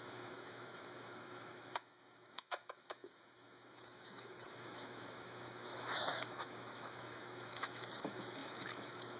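A kitten's small collar bell jingling in a few short bursts as it moves, with faint rustling and light clicks in between.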